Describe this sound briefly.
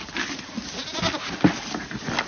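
Zwartbles sheep bleating: a few calls.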